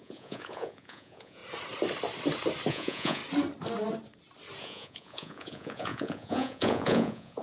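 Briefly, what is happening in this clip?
Drywall board being handled and knocked against a stud wall: irregular knocks, thumps and scraping of gypsum board, with a little room echo.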